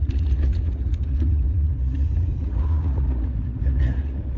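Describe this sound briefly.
Mountain bike riding a dirt flow trail: a steady low rumble of wind and tyres, broken by frequent short knocks and rattles from bumps.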